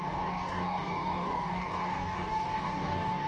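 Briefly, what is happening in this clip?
Transperth A-series electric multiple unit heard from inside a passenger car while running: a steady rumble of wheels on track under a constant hum, with the thin whine of the traction motors. The whine rises slowly in pitch.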